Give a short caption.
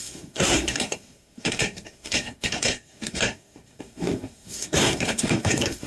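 Steel combination spanners clinking, clacking and scraping on the collet nut of an electric mushroom drill as the collet holding the bit is tightened.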